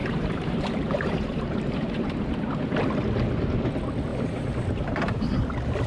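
Wind rumbling on the microphone over water rushing along the hull of an Impulse 26 sailboat under way, with a few brief knocks.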